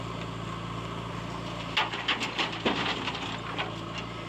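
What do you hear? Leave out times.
JCB 3DX backhoe loader's diesel engine running steadily as the backhoe digs and loads soil into a tractor trolley, with sharp knocks and thuds of soil and the bucket hitting the steel trolley.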